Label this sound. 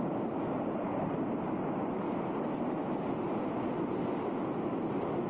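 floodwater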